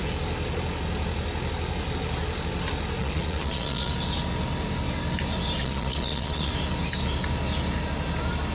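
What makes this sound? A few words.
puppy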